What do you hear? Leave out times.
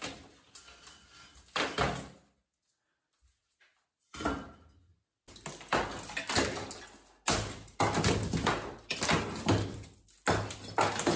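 Club hammer knocking apart a plastered masonry wall, with repeated heavy blows and chunks of plaster and brick cracking and falling.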